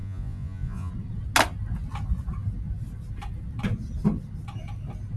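A few light clicks and taps from a pen and paper being handled on a desk, the sharpest about one and a half seconds in and another at the end, over a low steady hum.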